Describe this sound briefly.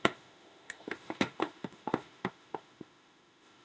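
Computer keyboard keystrokes and mouse clicks, scattered and irregular in small clusters, over a faint steady hum.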